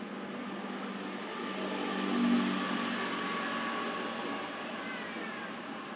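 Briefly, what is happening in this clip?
A motor vehicle passing.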